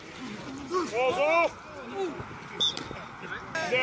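Flag football players shouting during a play: several short, high-pitched calls, the loudest about a second in, with a single sharp click about three seconds in.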